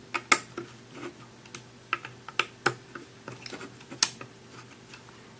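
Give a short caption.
Small 3D-printed plastic parts being hand-assembled: irregular light clicks and taps as the idler tensioners are slotted into the frame and a hex driver works a bolt through the idler wheel.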